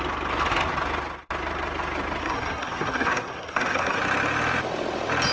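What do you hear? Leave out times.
Steady engine-like mechanical running noise.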